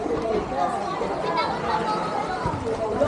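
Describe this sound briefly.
Several people's voices chattering and calling over one another, with no clear words.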